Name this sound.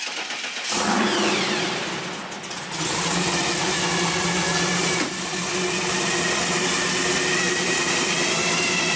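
car engine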